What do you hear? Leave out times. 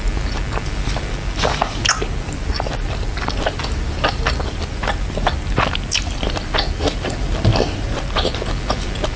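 Close-miked biting and chewing of spicy meatballs and fried tofu in chili broth: wet mouth smacks and soft bites repeated throughout.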